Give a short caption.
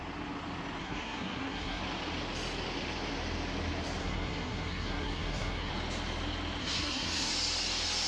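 A Class 158 diesel multiple unit's underfloor engines running as the train draws into the platform and slows, growing gradually louder.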